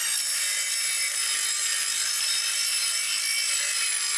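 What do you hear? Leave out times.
Cordless circular saw with a fine-toothed blade cutting through a multiwall polycarbonate panel: a steady, high-pitched whine whose pitch wavers slightly as the saw is pushed along the cut.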